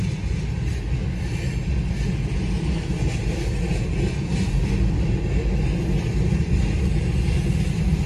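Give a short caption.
Freight cars of a manifest train rolling past a grade crossing, a steady low rumble of steel wheels on the rails.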